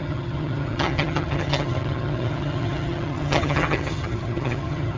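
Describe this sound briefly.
A 308 excavator's diesel engine runs steadily while the machine works.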